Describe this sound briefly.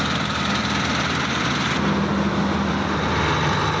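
New Holland combine harvester running while it cuts rice: a loud, steady drone of engine and header machinery.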